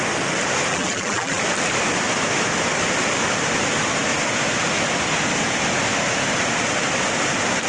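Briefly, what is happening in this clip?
Floodwater flowing fast, a steady rush of water noise.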